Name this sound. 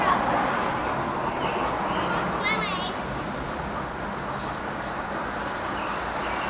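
insect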